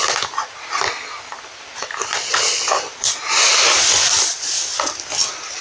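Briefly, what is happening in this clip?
Handling noise from toy figures and a plastic toy car being moved about by hand: irregular clicks and knocks with short rustles of fabric.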